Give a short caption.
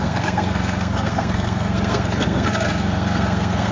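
Captain compact tractor's diesel engine running steadily under load as it pulls a disc plough, with the discs scraping and cutting through dry soil.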